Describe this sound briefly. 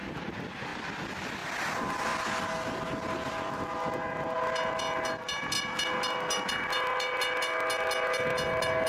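A multi-chime train horn, blown long and steady as a chord of several notes, over the rush of a railway snowplow throwing snow.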